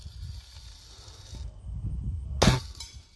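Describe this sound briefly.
Daisy Red Ryder lever-action BB gun being cocked and fired over and over.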